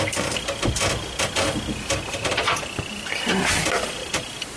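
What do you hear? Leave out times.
Soap batter being poured and scraped out of a mixing bowl into glass measuring cups: a busy run of scrapes, taps and clicks.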